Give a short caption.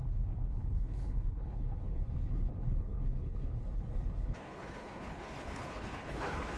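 Steady low rumble of engine and road noise inside a moving car.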